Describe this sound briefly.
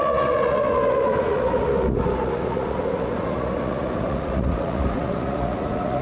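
A 1980 Federal Signal Thunderbolt 1003A siren sounding its attack signal about 1200 feet away, against strong wind. Its pitch holds.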